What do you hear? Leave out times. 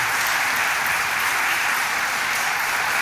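Audience applauding after the orchestra's final chord.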